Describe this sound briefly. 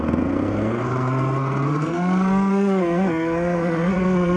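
2001 Honda CR125R's single-cylinder two-stroke engine being ridden.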